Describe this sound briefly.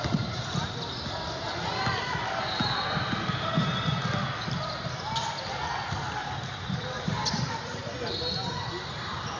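A basketball bouncing on a hardwood gym floor during play, repeated short thuds over the indistinct voices of spectators, in a large echoing gym.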